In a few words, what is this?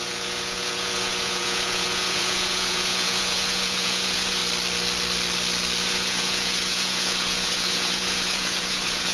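electrified pickle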